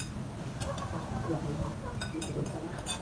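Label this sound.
tableware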